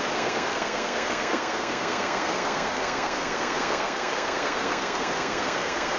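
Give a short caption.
Mountain stream rushing over rocks and stones: a steady, unbroken rush of water.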